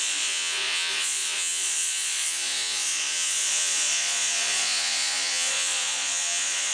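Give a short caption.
Gas torch flame hissing steadily as it melts silver in a crucible.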